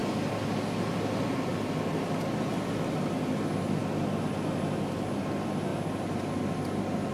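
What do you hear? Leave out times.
Steady cabin drone of a propeller-driven high-wing light aircraft in flight: engine and propeller noise over rushing air.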